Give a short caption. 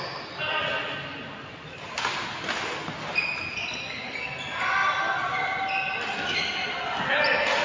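Badminton being played in a large indoor hall.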